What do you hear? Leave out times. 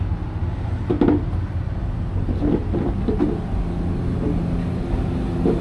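Street traffic: a steady low hum of vehicle engines from the road.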